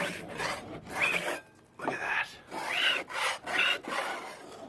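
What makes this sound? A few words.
scraper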